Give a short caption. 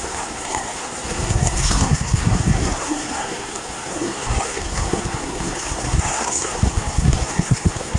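Shallow water splashing and trickling as milkfish fingerlings are scooped by hand and bowl into a plastic bag and flick at the surface, with many small scattered splashes.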